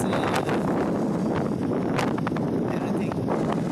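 Wind rushing over the microphone of a phone carried on a moving motorbike, a steady loud rumble.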